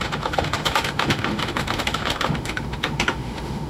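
Typing: an irregular run of light clicks, several a second, that stops about three and a half seconds in.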